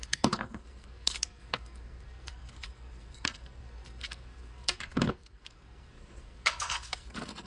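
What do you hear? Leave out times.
Plastic and metal parts of a Keurig coffee machine clattering as it is taken apart by hand: irregular clicks, knocks and rattles of panels and small parts.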